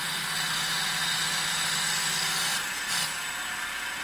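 Mini CNC wood lathe running with a steady machine whine. It turns louder and rasping for the first two and a half seconds or so, then drops back, with a brief burst about three seconds in.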